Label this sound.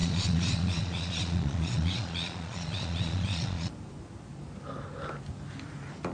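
bird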